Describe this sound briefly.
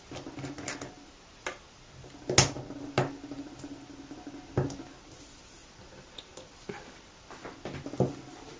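Scattered small clicks and knocks as a small glass tincture bottle and its cap are handled and opened.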